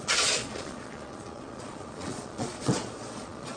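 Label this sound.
plastic bag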